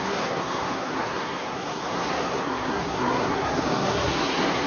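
Ocean surf washing against coastal rocks, a steady rush of white water.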